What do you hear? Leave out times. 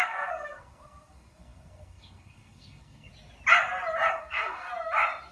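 A dog barking.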